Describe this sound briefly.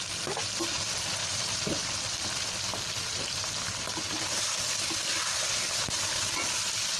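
Hot oil sizzling as dried fish and red chillies fry in a pan for pickle, with scattered clicks from a metal spatula stirring.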